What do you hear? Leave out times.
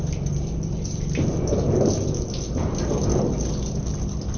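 Water running from a tap over a vegetable being rubbed by hand, splashing steadily into a steel bowl below.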